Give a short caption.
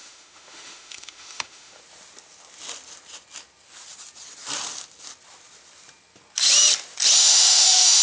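Power drill with a countersink bit countersinking screw holes in plywood.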